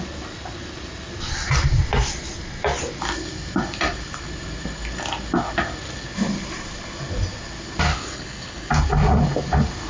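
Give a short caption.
Wooden spoon stirring heating milk in a frying pan, with irregular knocks and scrapes of the spoon against the pan, in small clusters.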